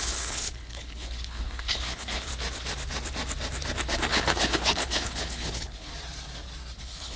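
Scissors cutting through a ceramic fibre blanket: a fast, even run of scratchy cuts lasting a few seconds, loudest about four seconds in. Before it, about a second of a pen rubbing along the fibrous blanket.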